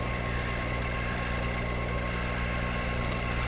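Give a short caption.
A steady buzzing hum with a hiss over it, holding one unchanging pitch.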